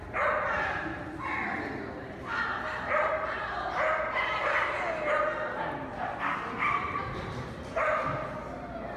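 A dog barking repeatedly in short, high-pitched yips, roughly one every half second to a second, each dropping slightly in pitch.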